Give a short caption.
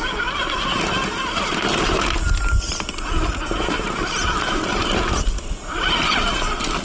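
Axial SCX10 II Deadbolt RC rock crawler's electric motor and gears whining as it crawls up rock in spurts, with many small clicks from the tyres and chassis on the stone.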